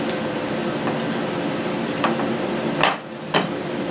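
A plastic mixing bowl knocking on the table as risen yeast dough is punched down in it by hand: one sharp knock about three seconds in and a lighter one half a second later, over a steady background hum.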